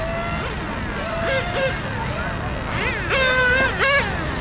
Floodway, New Taipei City - Remote control car
Remote control car, Zoom H4n+Rode NT4
New Taipei City, Taiwan, 12 February 2012